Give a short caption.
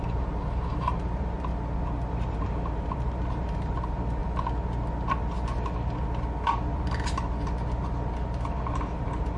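Small plastic clicks and taps from handling a boat gauge's plastic housing and circuit board as they are fitted back together.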